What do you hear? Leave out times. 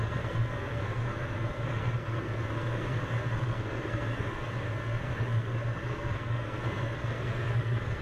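Yamaha DT175 single-cylinder two-stroke dirt bike being ridden at a steady, even pace, its engine running with a constant noisy rush over it.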